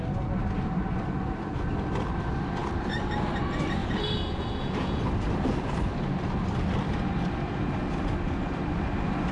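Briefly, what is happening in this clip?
Steady rumble and rattle of a vehicle driving along a paved road, heard from aboard.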